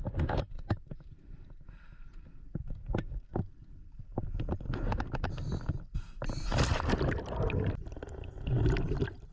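Harbour water splashing and sloshing close to the microphone, with scattered knocks and scrapes.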